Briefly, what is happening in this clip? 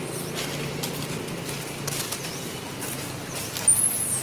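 Outdoor ambience: a steady low drone with scattered short, high chirps and whistles.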